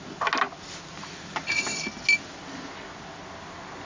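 Small rough opal pieces clicking and clinking against a hard surface and each other as one stone is put down and the next picked up: a sharp cluster of clicks about half a second in, then lighter taps and a short ringing clink near the middle.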